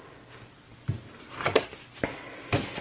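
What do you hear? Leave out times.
An LP record jacket being picked up and handled on a wooden table.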